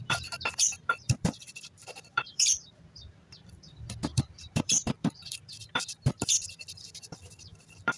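Stone pestle knocking and grinding in a stone mortar, crushing garlic cloves and candlenuts with salt into a spice paste: irregular sharp knocks, a few a second, with gritty scraping between them.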